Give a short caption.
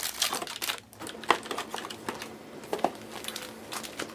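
Cardboard and plastic packaging of trading-card hobby boxes crinkling and rustling as the boxes are handled and opened, with scattered sharp clicks and taps.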